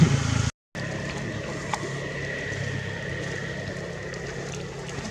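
Steady outdoor background hum with a faint high whine and scattered small clicks. The sound cuts out completely for a moment about half a second in.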